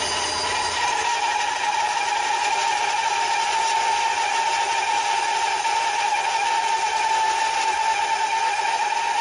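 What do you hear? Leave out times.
Ryobi 9-inch benchtop bandsaw resawing a monkey pod slab about 12 inches tall, the blade fed slowly through the wood with a steady whine over the rasp of the cut.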